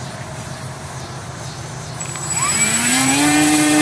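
Brushless outrunner motor (Turnigy C2830, 1100 kV) with a 9x5 propeller spinning up on an electric foam RC plane. About two and a half seconds in, a whine rises in pitch and then holds steady as the motor reaches launch throttle, with a thin high tone over it.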